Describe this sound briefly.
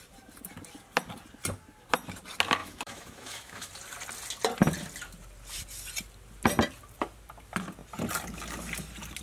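Meat cleaver chopping through a pig's head on a wooden chopping block.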